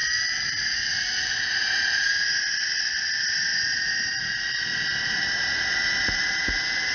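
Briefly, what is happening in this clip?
Zipline trolley pulleys running along the steel cable.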